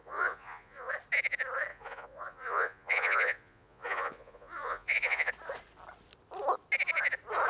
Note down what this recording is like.
A great Sunday. It is warm. Aydos Forest road again I’m falling. After a 30 minute walk down the road to the lake I’m having with this great landscape. On Sunday everyone for being here for a picnic or a walk. While touring around the lake, frogs, ducks and geese I hear. I press my dick set the record just audio recording. Enjoyable listening.